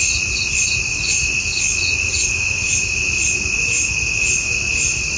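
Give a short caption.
Crickets chirping in a steady chorus: one continuous high trill with a faster, evenly pulsing chirp above it, over a low rumble underneath.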